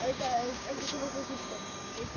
a lamp post spreading glitchy noise. kids talking, trafic
Poznań, Poland, 21 December 2012